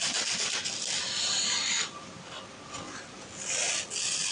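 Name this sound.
knife cutting sponge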